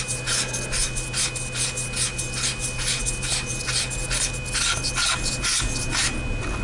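A large Imalent DX80 flashlight being unscrewed by hand: its threaded body turns apart in a run of short rubbing, rasping strokes as the hands twist and regrip.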